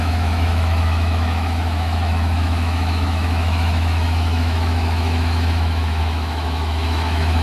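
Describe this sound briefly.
Heavy ship's engine running steadily with a deep, constant drone, over the rush of water churning between the hulls.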